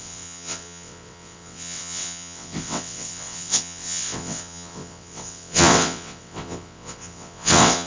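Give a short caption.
Corded electric staple gun firing staples into wood.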